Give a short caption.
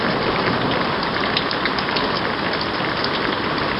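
Steady rain falling during a thunderstorm, a soft even hiss with scattered sharp drop ticks.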